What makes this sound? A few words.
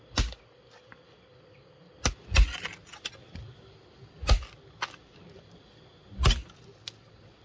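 digging tool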